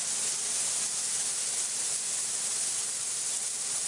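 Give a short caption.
High-pressure water jets from a nine-jet sled-type sewer sand-removal nozzle (Nuova Contec Magredi) spraying, a steady loud hiss.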